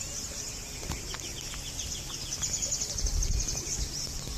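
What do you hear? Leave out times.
Insects chirping high and continuously.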